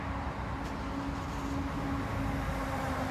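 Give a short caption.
A car running: a steady low rumble of engine and road.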